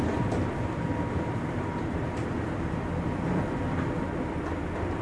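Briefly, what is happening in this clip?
JR West 201 series electric commuter train running, heard from inside the car: a steady low rumble with a constant high tone and occasional light clicks.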